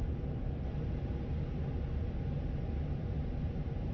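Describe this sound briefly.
Steady cockpit rumble of an Airbus A320 taxiing and turning onto the runway for departure, with faint steady hums over it.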